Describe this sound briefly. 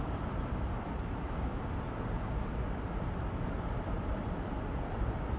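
A steady, deep rushing noise.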